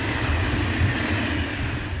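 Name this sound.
train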